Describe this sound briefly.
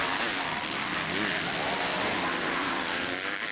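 Several 250cc four-stroke motocross bikes racing, their engines revving up and down in overlapping, wavering pitches as riders work the throttles and shift gears.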